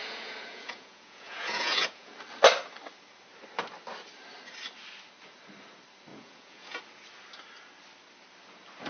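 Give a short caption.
A black plastic tub of liquid slid along the workbench and set down with a sharp knock.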